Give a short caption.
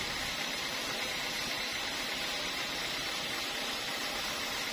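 Band sawmill running steadily as it saws a teak log, with a constant machine drone and a tone near the top.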